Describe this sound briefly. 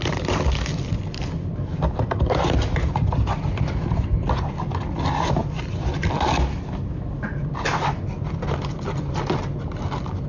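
Cardboard trading-card blaster box being torn open and handled, with irregular tearing, crinkling and sharp crackles as the flaps are ripped and the foil-wrapped card packs are worked out.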